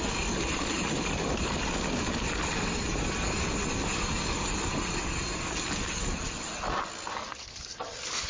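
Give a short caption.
Wind buffeting the camera microphone and mountain-bike tyres rumbling over a dirt trail at speed, a continuous rush of noise.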